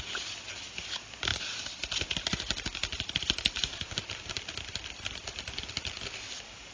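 Paper envelope rustling and crinkling under the fingers as it is handled and turned over, a quiet run of small crackles that thins out near the end.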